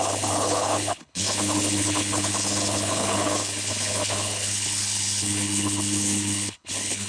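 Random orbital sander rough-sanding a plywood box: a steady motor hum with a hiss of abrasive on wood. The sound cuts out abruptly for a moment about a second in and again near the end.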